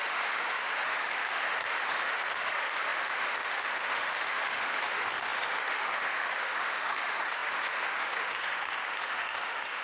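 Congregation applauding steadily for about eleven seconds, dying away at the end.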